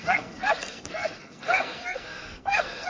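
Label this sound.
dog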